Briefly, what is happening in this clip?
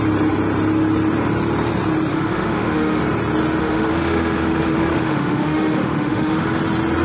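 Small motorcycle engine running steadily while riding along a dirt track, its pitch wavering slightly with the throttle.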